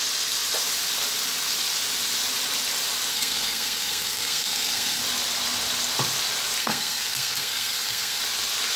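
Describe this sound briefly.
Mixed vegetables and pork sizzling in oil in a hot metal wok.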